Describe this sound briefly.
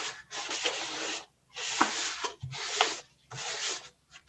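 Wad of paper towel rubbed back and forth across a cardboard work surface, wiping up leftover shaving cream, in about seven scrubbing strokes.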